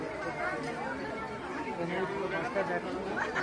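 Crowd chatter: several people close by talking over one another at once.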